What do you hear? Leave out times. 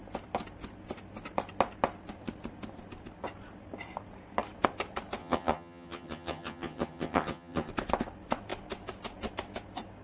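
Chef's knife chopping green onions on a cutting board.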